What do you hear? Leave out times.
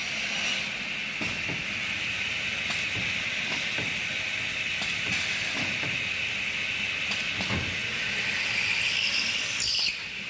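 RazorGage RazorOptimal optimizing saw system with its pocket-hole drilling station running under load.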